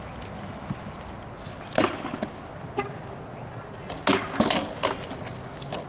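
Rattan swords striking wooden shields and armour in sword-and-shield sparring. A single sharp crack comes about two seconds in and a lighter knock a second later, then a quick flurry of four or so blows just after the four-second mark.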